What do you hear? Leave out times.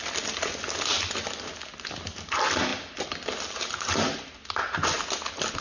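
Plastic poly mailer bag being torn open and crumpled by hand: irregular crinkling crackles with short tearing rips.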